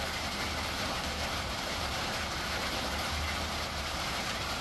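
Heavy rain falling steadily: an even hiss, with a low hum underneath.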